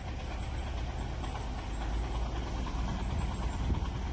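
Kubota DC-105X combine harvester's diesel engine idling steadily, with a single knock near the end.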